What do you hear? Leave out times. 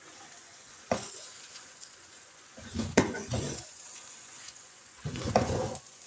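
Egg noodles being stir-fried in a hot pan.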